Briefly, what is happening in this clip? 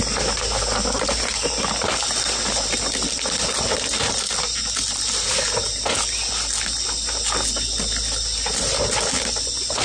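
Irregular light rustling and occasional sharp snaps, like someone walking through and handling vegetation, over a steady high insect hum.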